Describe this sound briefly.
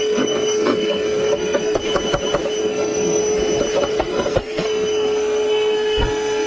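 Milwaukee battery-powered vacuum running steadily, sucking crumbled foam insulation out of a water heater's anode-rod port, with scattered clicks of debris.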